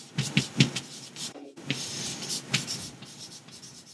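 Chalk writing on a chalkboard: a run of sharp taps and scratchy strokes as letters are written, with a brief pause partway through.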